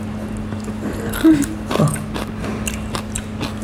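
A person chewing food with an open mouth and smacking: a run of short, sharp clicks.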